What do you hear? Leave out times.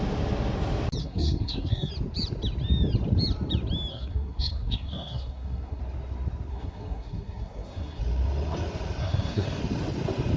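Rail maintenance vehicle hauling flat wagons passes close on the track, its engine running and its wheels rumbling and clacking over the rails.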